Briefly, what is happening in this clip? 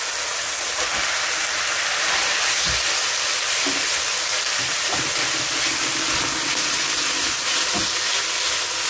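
Chicken, bok choy and onion sizzling in a hot nonstick frying pan as they are stir-fried with a wooden spatula.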